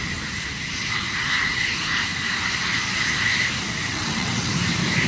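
Fighter jet engines running at taxi power: a steady low rumble with a thin high whine.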